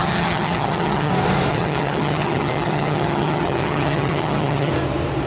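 A vehicle engine running at a steady, level pitch under a constant rush of noise, easing off slightly in loudness toward the end.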